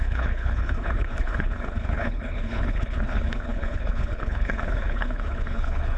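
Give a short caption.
Go-kart engine running as the kart laps, heard steadily with a heavy low rumble from wind and vibration on a camera fixed to the kart's front plastic fairing.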